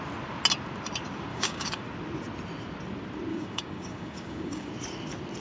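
A few light, sharp clicks and taps from handling a gas canister and fitting it to a camping stove's fuel-line connector, over a steady low background hiss.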